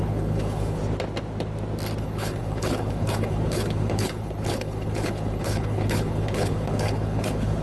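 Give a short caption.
Ratchet clicking in quick runs as the nuts on a fuel pump access cover are tightened, over a steady low hum.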